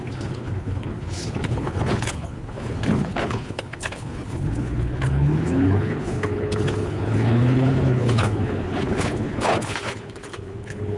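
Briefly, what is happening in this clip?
Mitsubishi Pajero's 2.5-litre diesel engine heard from inside the cabin, revving up and dropping back several times as it is driven over rough ground. Short knocks and rattles from the body and suspension run through it.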